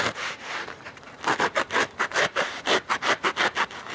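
Small hand saw blade sawing through a foam pool noodle in quick back-and-forth strokes, about four a second, with a short pause about a second in.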